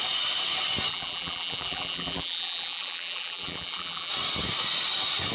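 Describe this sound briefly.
Electric angle grinder cutting a groove into a brick wall for a water pipe: a steady high motor whine over the rough grating of the disc in the brick.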